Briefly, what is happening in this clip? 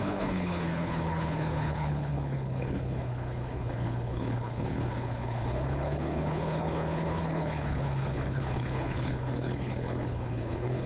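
ATV engine running while being ridden, holding a steady pitch with short throttle blips.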